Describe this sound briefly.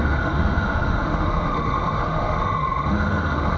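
Motorcycle engine running while riding a gravel track, its pitch rising and falling with the throttle.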